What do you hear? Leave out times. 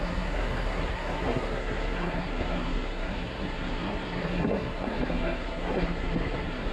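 Jeep Wrangler driving on an off-road forest trail: a steady low rumble of engine and tyres on the trail, with a few short knocks and rattles along the way.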